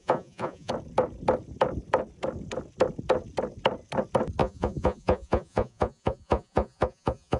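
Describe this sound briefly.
Meat cleaver chopping raw meat on a wooden stump block.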